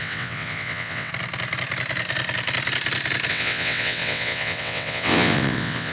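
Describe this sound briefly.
Ducati SuperSport 1000SS air-cooled 90-degree V-twin idling through aftermarket stainless-steel GP-replica cans.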